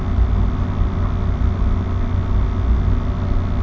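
Steady low hum with a faint even hiss and no distinct events: the background noise of the recording between spoken steps.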